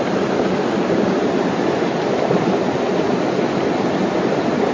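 Steady rushing of a river's flowing water, an even noise without pauses.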